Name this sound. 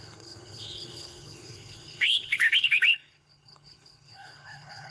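bulbul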